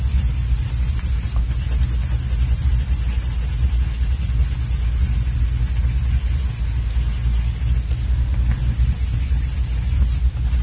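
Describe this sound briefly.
White coloured pencil shading over blue on a colouring-book page: the soft scratch of the pencil on paper as it blends the colour, over a steady low hum.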